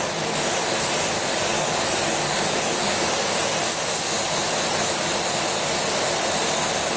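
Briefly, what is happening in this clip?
Steady rushing hiss of spray-painting equipment running without a break, with a faint low hum underneath.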